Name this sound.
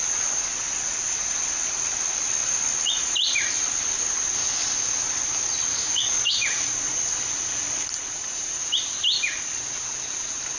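bird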